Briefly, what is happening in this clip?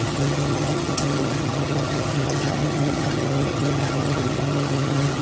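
Chopped papaya leaves and fried anchovies stir-frying dry in a non-stick pan over a gas burner: steady sizzling with a silicone spatula scraping and tossing them around. A steady low hum runs underneath.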